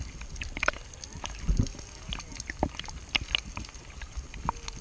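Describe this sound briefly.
Underwater sound picked up by a GoPro in its waterproof housing.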